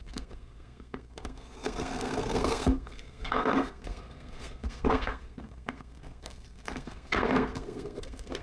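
Folding knife blade slicing through clear packing tape on a small cardboard shipping box, with the box shifted and turned on the table. There is a longer scraping cut early on, then sharper tearing rips about 3, 5 and 7 seconds in.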